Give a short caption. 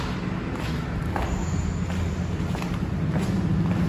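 Room ambience.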